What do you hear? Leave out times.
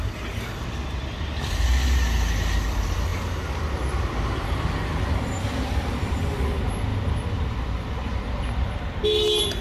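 Road traffic on a nearby street: cars passing, their rumble swelling and fading.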